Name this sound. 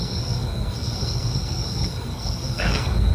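chirping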